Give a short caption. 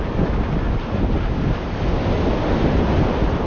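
Wind buffeting the microphone with a steady low rumble over the sound of surf breaking on the shore.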